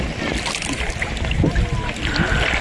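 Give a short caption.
Small boat under way on the sea: a steady rush of water and wind with a low rumble and scattered light knocks.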